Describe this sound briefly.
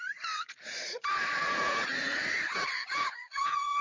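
High-pitched squealing, wheezing laughter in loud repeated bouts, broken by short gaps.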